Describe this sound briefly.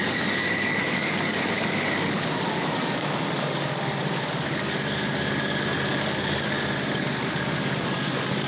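Yamaha VMAX1200's V4 engine running steadily while riding at modest speed, heard from an onboard camera with steady wind noise over the microphone. A thin high whine drifts slowly up and down in pitch.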